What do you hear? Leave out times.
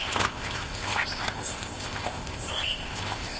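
Water splashing and dripping with scattered sharp knocks as a platypus is handled in a wet eel net, under many short high chirps.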